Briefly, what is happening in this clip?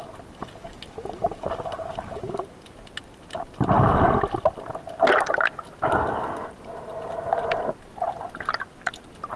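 Muffled water sounds heard underwater: irregular gurgling and swishing, with scattered sharp clicks and knocks and several louder bursts of water movement as the diver handles a speared seabass and comes up to the surface.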